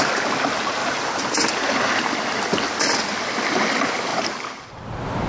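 Oar strokes of a small rowing dinghy: two sharp knocks about a second and a half apart over a faint hiss of water, fading out about four and a half seconds in.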